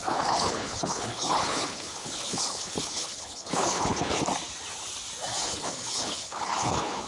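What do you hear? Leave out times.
Hands mixing damp cattle feed mash of chopped paddy straw, green grass and mustard cake in a plastic tub: irregular rustling and soft wet scrunching as the straw is turned over.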